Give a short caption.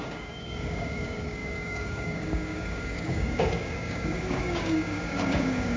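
Plastic injection moulding machine running, its hydraulics humming steadily.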